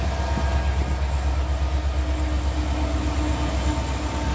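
Diesel freight locomotives passing close by: a CN EMD SD70M-2 leading and a GE C40-8W trailing, their engines running with a steady low rumble. A steady hum joins about two seconds in.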